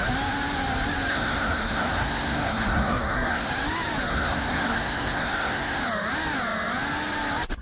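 GEPRC CineLog 35 cinewhoop's brushless motors and propellers whining loudly close to the onboard camera, the pitch rising and falling over and over with the throttle. The whine cuts off suddenly about seven and a half seconds in as the quad lands.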